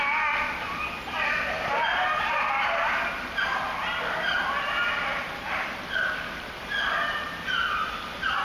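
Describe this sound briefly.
Beagles baying on a rabbit's trail.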